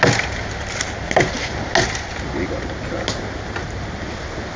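Knife chopping into wood: four sharp, unevenly spaced strikes, with a fainter one near the end, working a piece of wood for a spindle.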